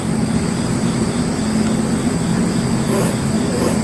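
Steady chorus of insects trilling in high, even tones, over a low steady hum.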